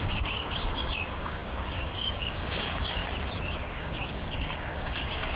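Small birds chirping and calling in quick short notes, over a low steady rumble.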